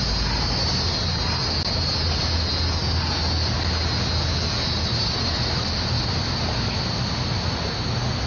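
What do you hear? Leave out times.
Evening insects chirring steadily in a continuous high-pitched drone, over a faint low rumble.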